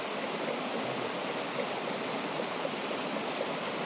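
Shallow river rushing over rocks and small rapids, a steady, loud water noise.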